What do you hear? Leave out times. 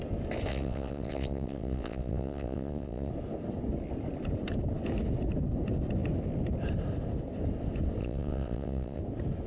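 Fat bike riding over snow: a steady low rumble of wind on the microphone and tyre noise.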